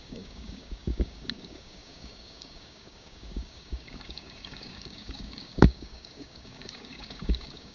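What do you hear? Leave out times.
A scuba dive heard through an underwater camera housing.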